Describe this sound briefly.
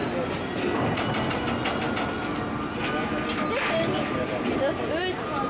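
Bystanders' voices, among them a child's high voice, over the steady background noise of a BR 52 steam locomotive on a turntable, with faint steam hiss.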